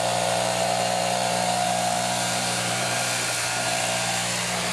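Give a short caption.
Gas-powered backpack leaf blower running steadily at high throttle, blowing snow off a pickup truck.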